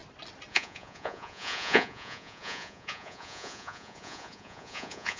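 Hand pruning shears snipping rose stems: a few sharp clicks, one about two seconds in and the loudest pair near the end, with faint handling rustle between the cuts.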